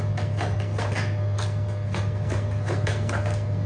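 A tarot deck being shuffled hand to hand, the cards flicking and tapping together in quick, irregular clicks, about three or four a second, over a steady low hum.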